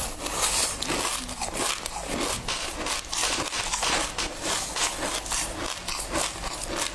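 Close-up chewing of a mouthful of black seeds: a dense run of crunching and crackling clicks in the mouth.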